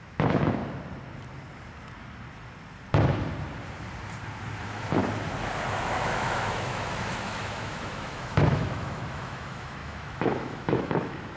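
Aerial fireworks shells bursting: about seven sharp booms, each trailing off over a second or so, two of them close together near the end. A hiss swells and fades between the booms in the middle.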